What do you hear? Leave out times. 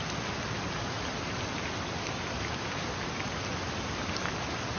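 Steady rain-like hiss with a few faint ticks, a recorded ambience playing from the website.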